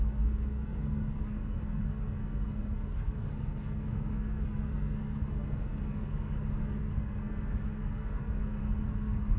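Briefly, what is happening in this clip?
A steady low motor hum with a low wind rumble under it.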